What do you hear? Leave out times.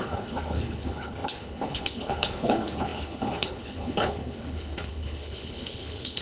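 A wooden spatula stirring peanuts in a nonstick kadhai, knocking and scraping against the pan at irregular intervals over a faint sizzle of the peanuts frying in a spoonful of oil.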